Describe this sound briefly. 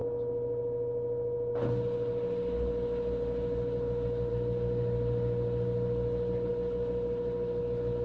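Electrolux LFE14 front-loading washing machine in its final high-speed spin.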